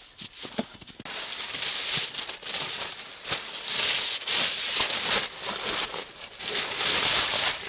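Rustling and crinkling of a folded, padded tent floor mat being handled and lifted, in irregular bursts. It is loudest about halfway through and again near the end, after a quieter start with a few soft knocks.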